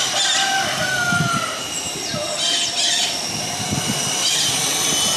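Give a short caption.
FX052 fixed-pitch RC helicopter in flight, its electric motor and rotors whining steadily, the pitch rising and falling as the throttle changes.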